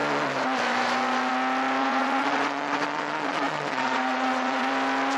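Opel Corsa Kit rally car's engine under load, heard from inside the cabin, its note held and slowly rising in pitch. The note briefly drops out about three and a half seconds in, then picks up again.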